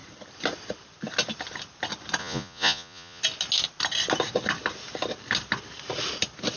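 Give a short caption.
Screwdriver and hands working on an aluminium floodlight housing: scattered clicks and metallic clinks of the tool, screws and loose metal parts against the casing.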